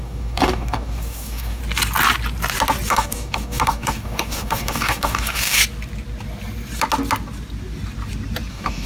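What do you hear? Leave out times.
Cloth rubbing and scraping on a bare motorcycle handlebar as it is wiped clean, with repeated short clicks and taps from handling the bar and controls.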